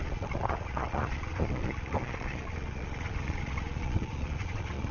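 Motorcycle riding over a rough dirt track: a steady low engine and wind rumble, with scattered knocks and rattles from the bumpy surface.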